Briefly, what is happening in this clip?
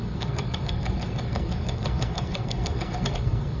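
Industrial sewing machine stitching a seam in short bursts.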